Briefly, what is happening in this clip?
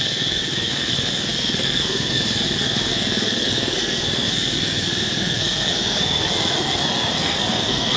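Steady insect chorus, a constant high-pitched buzz, over a low rumble.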